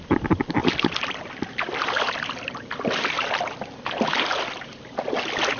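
A bare leg and foot wading into shallow, muddy river water: soft, irregular sloshing and splashing with each step.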